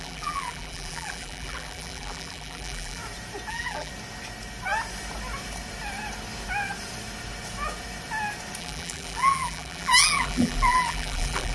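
Newborn Samoyed puppies squeaking and whimpering: many short, high cries, each rising and falling, coming more often and a little louder in the second half.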